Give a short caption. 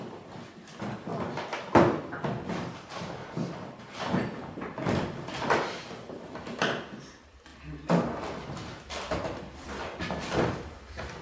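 Rummaging inside a hard plastic Hardcase drum case, with irregular knocks and scrapes against the case and its lifted lid.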